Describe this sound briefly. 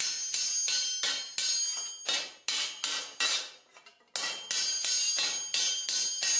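Hand hammer striking a sheet-steel bascinet half held over a stake.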